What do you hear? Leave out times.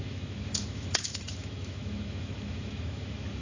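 Sharp, irregular plastic and metal clicks and taps, about a dozen, as a Redmi 4A smartphone is pried apart by hand and its inner frame unclipped from the back housing. A steady low hum lies underneath.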